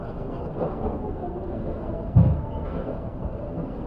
Centrum Handlowe Turzyn, Szczecin, Poland
Ambiance inside supermarket.